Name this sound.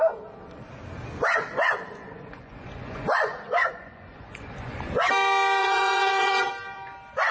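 car horn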